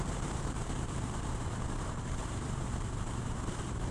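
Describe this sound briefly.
Harley-Davidson Fat Bob 114's V-twin engine running steadily at freeway cruising speed under heavy wind and road noise.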